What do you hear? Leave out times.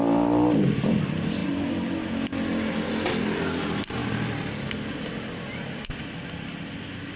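A motor vehicle's engine revving with its pitch rising.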